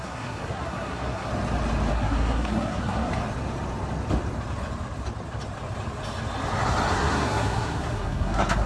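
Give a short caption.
Heavy diesel earthmoving machinery working: a low engine rumble that rises and falls repeatedly as it is loaded, with a steady higher whine during the louder stretches and a few sharp knocks.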